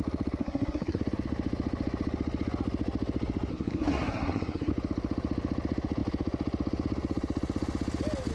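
A 450 cc single-cylinder four-stroke dirt bike engine idling with a steady, even pulse, just after starting.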